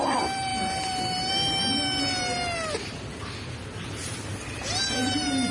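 Kitten yowling in warning at dogs over a bone: one long drawn-out cry that drops in pitch at its end, then a shorter falling cry a few seconds later. A low growl sounds under and after the second cry.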